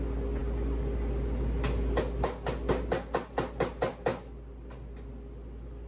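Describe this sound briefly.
Hand tool working on a mower deck spindle assembly.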